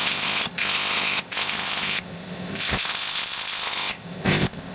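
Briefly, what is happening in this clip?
TIG welding arc on aluminium sheet: a steady, buzzing hiss that breaks off for a moment several times as the arc is stopped and restarted.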